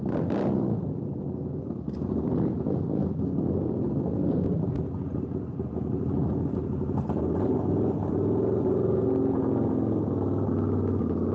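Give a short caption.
A racing bagger motorcycle's V-twin engine running loud and steady.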